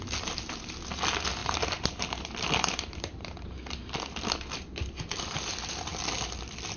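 Thin clear plastic bags crinkling and rustling as they are handled, each holding a small plastic aquarium ornament; irregular crackling with a short lull about halfway.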